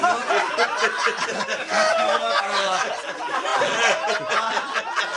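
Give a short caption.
People laughing.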